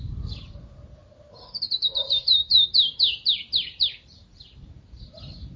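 A bird sings a fast run of about a dozen high, down-slurred notes, starting about one and a half seconds in and lasting a little over two seconds, while other birds give scattered short chips. A low rumble sounds near the start.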